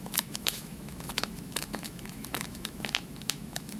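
Close-up handling of a small plastic mood pod by fingers, giving irregular sharp clicks, taps and crinkles throughout.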